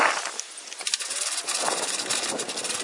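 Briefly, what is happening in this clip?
Ratchet wrench clicking in rapid runs while loosening the 10 mm bolts that hold the air intake inlet, with small knocks from the plastic parts.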